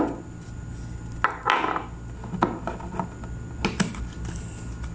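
Several separate taps, clicks and short sliding sounds, a second or so apart, as a tarot deck and a crystal are handled on a tabletop.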